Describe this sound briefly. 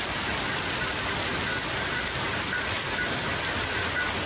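Heavy downpour: a steady hiss of rain falling on grass, gravel and a porch roof, with water streaming off the roof eaves.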